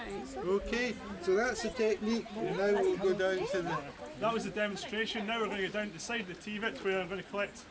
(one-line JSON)
{"title": "Hawick, Scottish Borders, UK - Electrofishing - Tweed Foundation", "date": "2013-06-16 13:20:00", "description": "Electrofishing demonstration. Tweed Foundation biologists Ron Campbell and Kenny Galt zap fish in the Dean Burn at Hawick Museum as part of a 'bioblitz' biological recording event. Electric zaps and children's excitement and chatter as the fish are netted, biologists' commentary. Zoom H4N.", "latitude": "55.42", "longitude": "-2.80", "altitude": "120", "timezone": "Europe/London"}